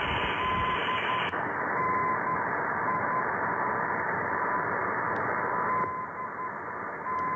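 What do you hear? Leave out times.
Static and band noise from a communications receiver's speaker as it is retuned, with a steady whistle tone running through it and breaking in and out.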